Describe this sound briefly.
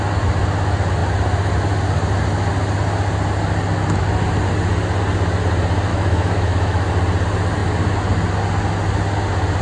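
Paint spray booth extraction fans running: a steady low hum under an even rush of air.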